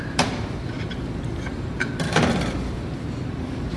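Dough and its plastic wrapping handled on a stainless steel work table: a few light knocks and a short rustle about two seconds in, over a steady low room hum.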